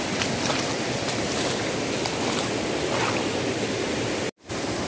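Shallow stream rushing over stones, a steady rush of flowing water. It cuts out for a moment about four and a half seconds in, then carries on.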